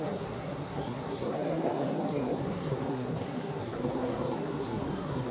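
Indistinct chatter of onlookers, with short high bird chirps about every second and a half and a low steady hum underneath.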